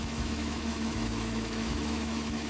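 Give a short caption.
Crompton Proton mixer grinder running steadily at full speed, its steel jar grinding roasted peanuts, coconut, green chillies and cumin with a little water into a wet paste: a loud, even whir with a steady hum under it.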